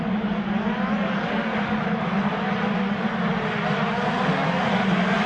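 A pack of motocross dirt bikes racing, many engines running together at high revs, their pitches rising and falling as the riders work the throttle over the jumps.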